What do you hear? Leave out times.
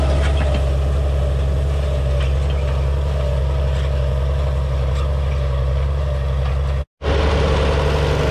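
Farmall 806's six-cylinder diesel engine running steadily under load as the tractor pulls a side-delivery hay rake through windrows.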